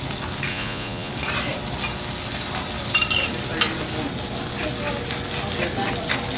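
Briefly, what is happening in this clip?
Food sizzling on a hot teppanyaki iron griddle, with sharp metal clicks and scrapes of utensils on the plate several times.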